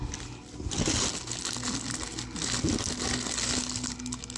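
Crinkling of packaging as items are handled, in many small irregular crackles.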